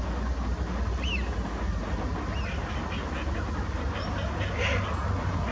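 Calls of wild waterbirds: a few short sweeping chirps in the first half, then a run of quick repeated calls from about two and a half to four and a half seconds in, over a low steady rumble.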